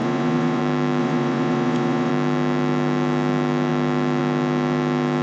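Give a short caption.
Steady electrical mains hum picked up in the recording, with many evenly spaced tones.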